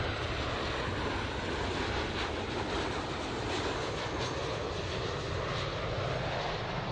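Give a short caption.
Jet engines of a twin-engine Boeing 737 airliner on final approach with its landing gear down.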